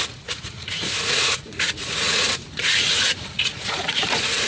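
Hot sand in an earthen pot stirred hard with a bundle of stiff broom sticks, a scraping hiss with each sweep, about one stroke a second, as rice is tossed through the sand to puff it.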